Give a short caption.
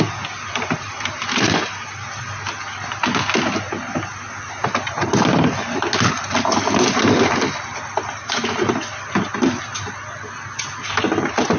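Irregular sharp plastic clicks, knocks and rustling as hands handle wires and fit connectors on an air cooler's control circuit board and plastic housing.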